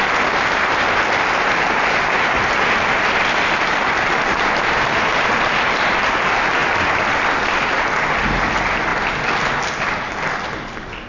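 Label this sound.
audience applause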